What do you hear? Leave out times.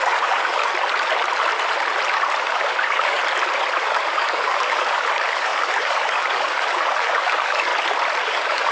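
A small brook running over stones, a steady rush and trickle of water that stays the same throughout.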